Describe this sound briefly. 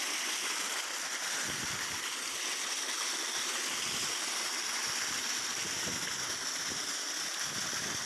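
Steady, loud rush of water gushing from the 4-inch delivery pipe of a 5 hp Marquis irrigation pump and splashing into a flooded basin.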